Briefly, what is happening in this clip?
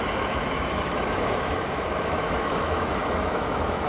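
Busy exhibition-hall din around RC model trucks being driven: a dense, steady wash of noise.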